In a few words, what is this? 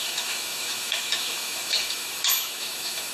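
hand tools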